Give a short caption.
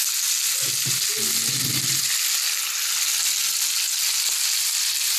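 Marinated chicken pieces sizzling in melted butter in a stainless steel pan, a steady frying hiss as water cooks out of the chicken.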